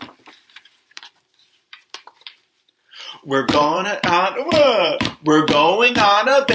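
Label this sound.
voice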